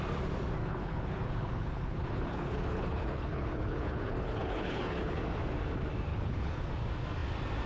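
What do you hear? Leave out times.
Scooter riding along a road: a steady engine hum under road and traffic noise.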